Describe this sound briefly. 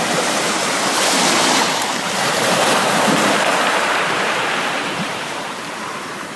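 Small sea waves washing in and out over a shingle beach, picked up with hydrophones.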